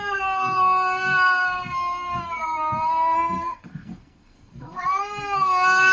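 A cat yowling: one long drawn-out call of about four seconds, its pitch sagging slightly toward the end. After a short pause, a second yowl starts about four and a half seconds in.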